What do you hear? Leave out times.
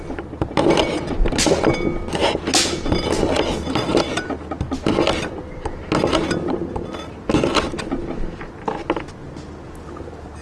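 Broad cleaver-style chef's knife chopping a thin dried sausage into rounds on a bamboo cutting board.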